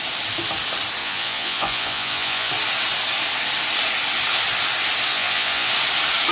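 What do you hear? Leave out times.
Diced pork loin sizzling steadily in a frying pan over maximum heat, with a few faint taps of a silicone spatula as the meat is stirred.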